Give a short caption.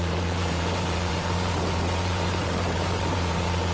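Boat engine running steadily at speed, a constant low drone, under an even rush of wind and spray noise.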